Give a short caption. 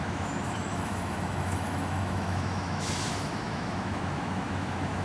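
Steady low hum and rumble of outdoor background noise.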